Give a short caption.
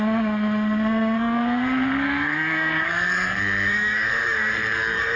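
Racing superbike's engine heard onboard at high revs. Its pitch climbs steadily under acceleration and sweeps down into slower corners.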